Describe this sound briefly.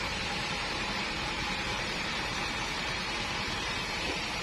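Homemade band sawmill running, its blade cutting lengthwise through a teak log.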